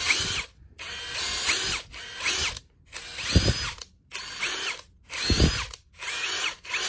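Makita 173-style 18 V brushless cordless impact driver run unloaded in about eight short trigger pulls. Each pull is a whine that rises as the motor spins up and falls as it runs down, with brief pauses between.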